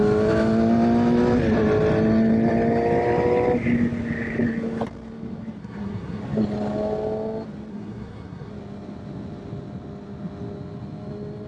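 Kawasaki Ninja ZX-6R inline-four engine accelerating hard, its pitch climbing through one gear, shifting up about one and a half seconds in and climbing again. About five seconds in it falls away suddenly to a quieter, steady running note, with wind noise underneath.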